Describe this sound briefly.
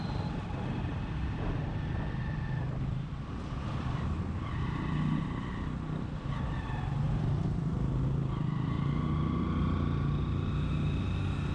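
Motorcycle engine running on the move, its pitch rising and falling as the throttle changes.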